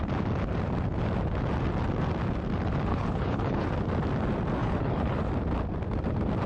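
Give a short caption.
Wind buffeting the microphone of a motorcycle-mounted camera at riding speed, a loud, steady low rush over the bike's road noise.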